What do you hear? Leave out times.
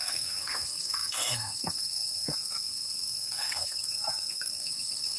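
Steady night chorus of crickets, a continuous high shrill trill.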